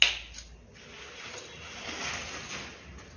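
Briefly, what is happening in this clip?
Bunches of fresh leafy greens rustling as they are handled and sorted.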